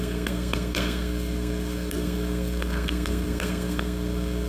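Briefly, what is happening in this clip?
Scattered short clicks and knocks as new shoes are handled, pulled on and set against their cardboard boxes.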